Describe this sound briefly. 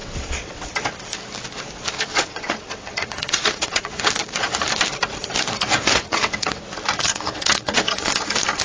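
Hand tools working a wooden window frame.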